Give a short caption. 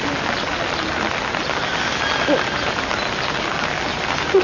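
Steady heavy rain falling on the pool and rocks.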